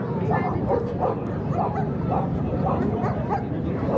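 A dog barking in a steady run of short barks, a little under two a second, over background voices.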